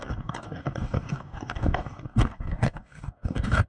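Hurried footsteps crunching through snow and dead leaves, irregular and quick. A few louder thumps come about two and a half seconds in and just after four, then the sound cuts off suddenly near the end.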